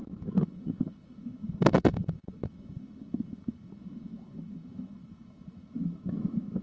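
Muffled low rumbling of water moving around an underwater camera housing, as it drifts over the wreck. A few sharp clicks come through, loudest in a quick cluster about two seconds in.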